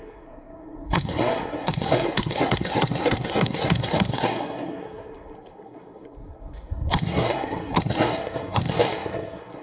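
A gun firing in quick succession: a string of about nine shots roughly three a second, a pause, then four more shots spaced about a second apart. Each shot has a long echoing tail.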